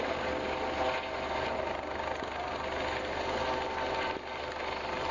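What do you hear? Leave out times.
US Coast Guard helicopter flying past overhead, its rotor and turbine engine running loud and steady, with a steady whine.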